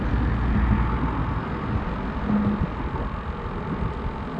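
Steady low rumble of road traffic on the causeway, swelling slightly as vehicles pass.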